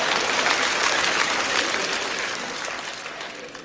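Studio audience applauding, the clapping dying away gradually to near quiet.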